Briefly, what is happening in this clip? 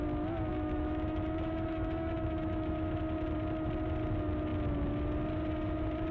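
Parrot MiniDrone quadcopter's four small electric motors and propellers running in flight: a loud, steady hum with overtones.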